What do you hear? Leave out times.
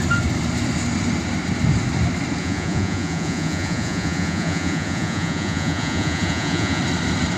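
An engine running steadily at an even pitch.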